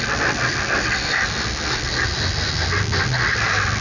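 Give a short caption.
Garden hose spraying water onto a soapy car body: a steady hiss of spray with splashing on the panels.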